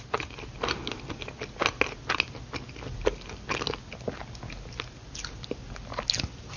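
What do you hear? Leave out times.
Close-miked ASMR chewing of a cream-filled glazed donut: many small sharp wet mouth clicks.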